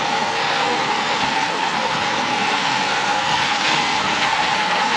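Water falling steadily from a concrete chute into a pool, a constant rushing splash with no breaks.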